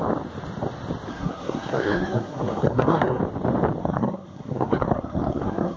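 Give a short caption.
Wind buffeting a phone's microphone in uneven gusts, over the wash of sea surf breaking on rocks.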